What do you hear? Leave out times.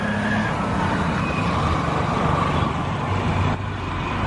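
CASA C-295's twin Pratt & Whitney PW127G turboprop engines at takeoff power, a loud steady drone with a low propeller hum, as the aircraft ends its takeoff roll, lifts off and climbs away.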